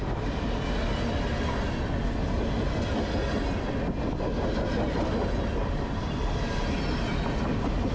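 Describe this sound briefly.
Freight train's container flatcars rolling past close by: a steady, loud rumble and clatter of steel wheels on the rails.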